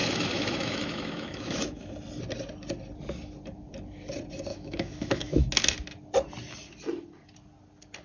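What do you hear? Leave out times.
Plastic LEGO Technic gearless crank-and-linkage transmission worked by hand.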